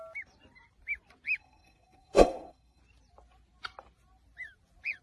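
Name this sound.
chime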